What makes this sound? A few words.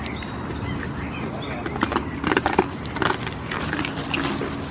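bird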